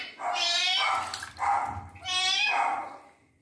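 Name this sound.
kitten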